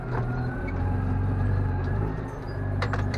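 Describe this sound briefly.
Massey Ferguson tractor's diesel engine heard from inside the cab, working under changing load as the front loader lifts and dumps manure into a spreader.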